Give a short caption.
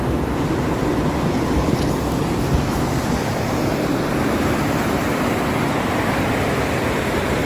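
Flooded creek in spate, whitewater rushing steadily over and around rocks.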